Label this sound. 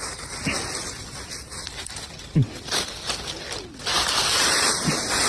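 dry leaves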